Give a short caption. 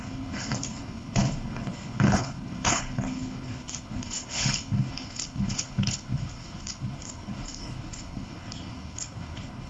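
Wet, high-hydration focaccia dough slapped down onto a metal worktop and folded over, over and over.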